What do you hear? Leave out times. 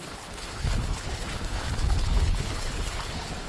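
Hot sulphur spring water gushing and splashing over its mineral-crusted mound, a steady rushing hiss like heavy rain. Low rumbles of wind on the microphone come and go.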